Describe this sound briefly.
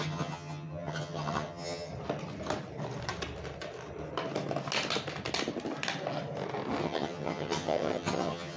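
Cardboard trimmer box being opened and its plastic tray slid out: irregular rustling, scraping and sharp clicks of paperboard and plastic packaging, with a few louder snaps now and then.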